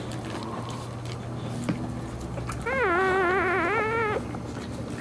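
Newborn boxer puppy giving one wavering, high-pitched cry, about a second and a half long, starting about two and a half seconds in.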